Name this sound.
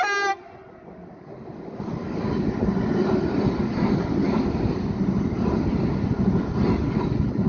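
freight train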